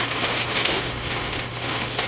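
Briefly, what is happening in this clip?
A crowd of raccoons eating dry kibble and marshmallows off a wooden deck: a continuous crackle of crunching, chewing and small clicks and taps, with the odd soft call among them.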